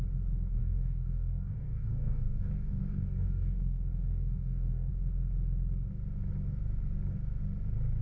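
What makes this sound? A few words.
jet ski engine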